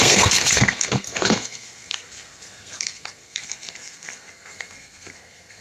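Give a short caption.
Crinkling and rustling of packing paper, plastic bags and foam wrap being handled and pulled out of a cardboard box.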